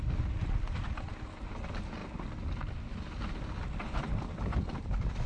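Canyon Lux mountain bike riding down a dirt trail: tyres rolling over loose ground, with many quick clicks and rattles from the bike, and wind buffeting the microphone.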